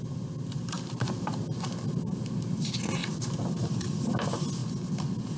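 Paper pages of a large picture book being handled and turned, with faint rustling and a few light clicks.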